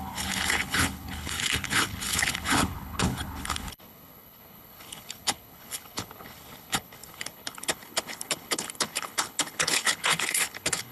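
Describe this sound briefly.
Slime being squeezed and kneaded by hand, crackling and popping.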